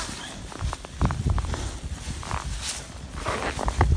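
Snow crunching and scraping in irregular bursts as a child crawls and digs in deep snow, with low rumbling on the microphone.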